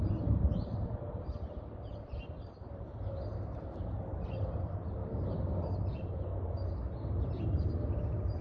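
Twin-engine jet airliner passing overhead: a steady low rumble of its engines. Songbirds chirp over it throughout in many short calls.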